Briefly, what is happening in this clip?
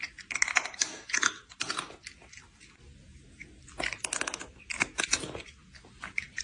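A cat chewing noisily with its mouth open: bursts of rapid wet crunching and clicking.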